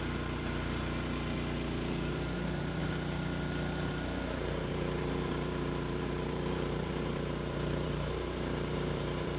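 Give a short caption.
EDCO Magna-Trap concrete floor grinder running steadily while grinding a concrete surface.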